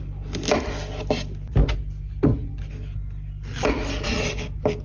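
Knife slicing a zucchini on a wooden cutting board: about six sharp knocks of the blade on the board, the two loudest each trailed by a short scraping rasp as the blade draws through the flesh.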